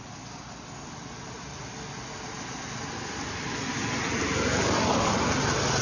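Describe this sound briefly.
A motor vehicle passing by.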